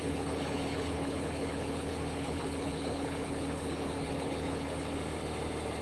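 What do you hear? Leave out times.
Liebherr LTM 1120-4.1 mobile crane's engine and hydraulics running with a steady hum and whine as the counterweight lifting cylinders extend downward.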